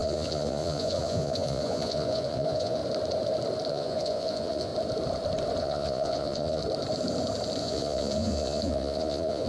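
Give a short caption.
Underwater reef ambience heard through a camera's waterproof housing.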